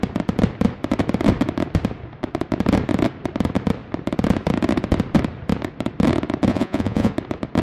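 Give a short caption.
Aerial fireworks bursting in rapid clusters of sharp cracks, coming in waves with short lulls.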